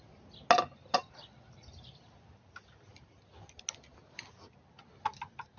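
Two sharp metallic clanks with a short ring, about a second in, as a small metal plant stand with a round tray top is set down on the ground, followed by faint scattered ticks.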